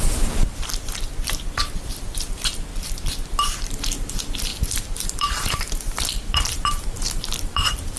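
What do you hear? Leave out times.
Chicken pieces being mixed into a wet yogurt-and-spice marinade in a ceramic bowl: squishing with many sharp clinks of a utensil against the bowl, some with a short ring.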